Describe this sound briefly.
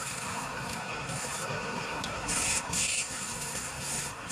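A wood lathe runs with a steady hum while a hand-held turning chisel cuts into the spinning wooden baluster blank, giving rasping, scraping cuts.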